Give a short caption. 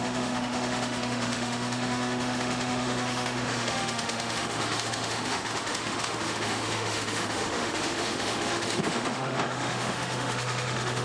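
Bulldozer's diesel engine running steadily.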